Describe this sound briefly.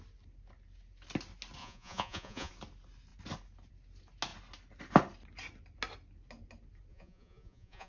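A steady rustling.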